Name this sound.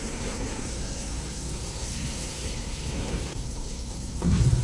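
shower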